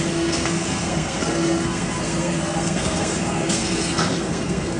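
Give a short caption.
Steady, echoing background noise of an underground bicycle parking hall.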